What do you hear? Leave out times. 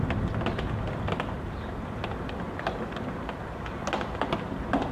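Wind and rain heard from inside a house.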